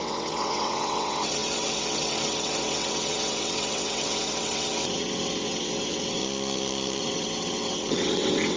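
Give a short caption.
Pneumatic needle scaler hammering against the frame of an old Beaudry power hammer, chipping off layers of old paint.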